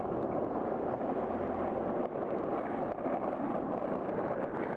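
Hard wheels rolling fast downhill over rough asphalt, a loud, steady grinding rumble.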